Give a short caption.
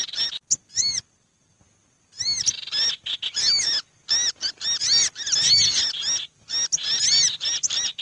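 A busy bird-trapping lure mix of small songbirds' scolding and distress calls: common iora chattering, olive-backed sunbird calling excitedly, and black-naped monarch giving trapped-bird distress calls. Dense rapid high chirps and trills follow almost without pause.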